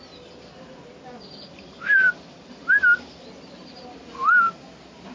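A person whistling three short, clear notes about a second apart, the second broken into two quick pips and the last rising then falling.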